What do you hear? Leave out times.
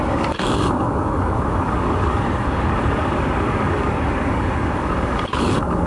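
Airbus A321's jet engines heard as the airliner rolls out along the runway after touchdown.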